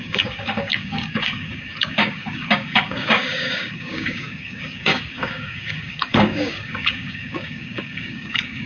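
Irregular light clicks and taps from a hand picking apart grilled catfish on a plastic plate, with one louder knock about six seconds in.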